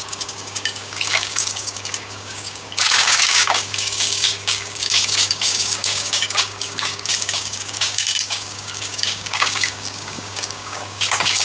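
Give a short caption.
Hand-washing a black speaker panel in a plastic basin of soapy water: water sloshing and splashing while a small brush scrubs the panel, with irregular knocks and clicks as the part shifts against the basin.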